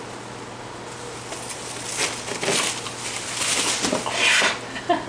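Palm fronds rustling and shaking as a kitten climbs through a potted palm, in several bursts starting about halfway through after a quiet start.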